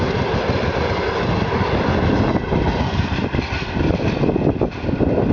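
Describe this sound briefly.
ChS2 electric locomotive and its train of passenger coaches passing at speed: a loud, steady rumble of wheels running on the rails.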